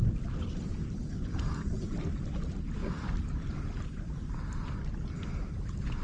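Wind buffeting the microphone: an unsteady low rumble, with a stronger gust right at the start.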